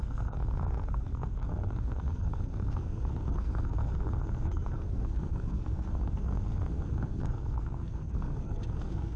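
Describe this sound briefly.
Steady low rumble of a vehicle's engine and tyre noise on a snow-covered road, heard from inside the cab.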